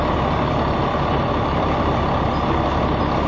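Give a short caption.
Caterpillar C9 ACERT diesel engine of a Neoplan AN459 articulated transit bus, heard from on board, running steadily.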